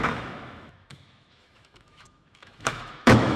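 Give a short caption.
Skateboard on a wooden mini ramp: a loud clack as the board comes down and its wheels roll across the plywood.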